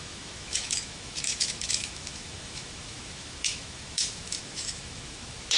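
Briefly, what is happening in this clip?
Hand tools and a plastic duplex receptacle handled on a workbench: a clatter as pliers are set down.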